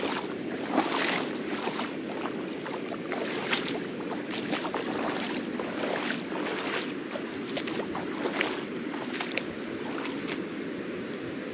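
Ocean surf on the reef making a steady wash, with the walker's footsteps on the wet rock and tide pools of a low-tide reef flat: short irregular crunches and splashes, one or two a second, thinning out near the end.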